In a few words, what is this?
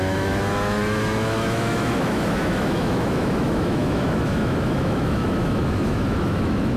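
motorcycle engine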